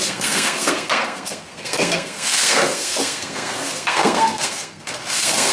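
Large cardboard box being opened by hand: flaps folded back and the foam packaging tray scraped and slid out against the cardboard, a run of irregular scrapes, rustles and knocks with a smoother sliding rush near the end.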